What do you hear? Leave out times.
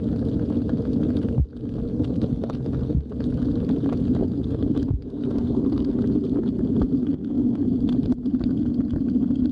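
Steady drone of a boat engine heard underwater, with a low rumble beneath it and a few brief dips in level.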